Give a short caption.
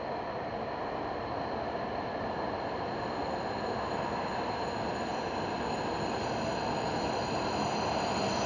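E7/W7-series Shinkansen train pulling slowly into the station and braking. Its running noise grows steadily louder.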